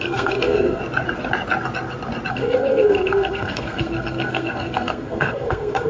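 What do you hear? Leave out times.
Wire balloon whisk beating a runny egg, oil and sugar batter in a ceramic bowl.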